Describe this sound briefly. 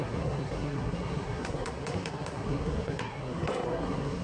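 A steady low mechanical hum, with a handful of light taps and knocks from a plastic triangle and tools being handled on a wooden work board.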